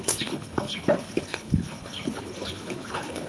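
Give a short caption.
A metal cooking basin and a wooden stirring stick being handled: scattered light clicks and knocks.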